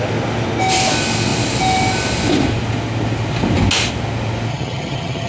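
Sliding passenger doors of a Keio 7000 series train closing. A hiss carries a short chime that sounds twice about a second apart, then a sharp thud about three and a half seconds in as the door leaves meet, over the train's steady low hum.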